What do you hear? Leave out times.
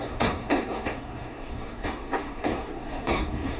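Steel spatula scraping and clinking against a kadhai while stirring cashew and almond pieces roasting in ghee.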